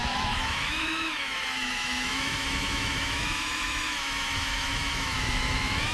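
FPV drone's brushless motors and propellers whining, pitch rising as it throttles up to take off, then wavering up and down with the throttle and climbing again near the end.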